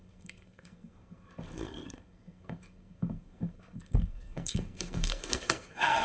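A person drinking coffee from a mug: quiet sipping and swallowing with small mouth noises, plus a few light clicks and knocks.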